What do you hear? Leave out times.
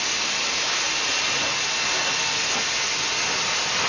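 Garden hose spray nozzle jetting water onto a car's bodywork: a steady hiss of spray and spatter.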